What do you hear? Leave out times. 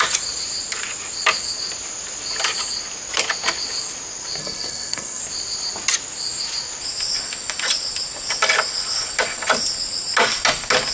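A steady, high-pitched insect chorus of two unbroken trills, with scattered single knocks and clicks of bamboo being handled and fitted.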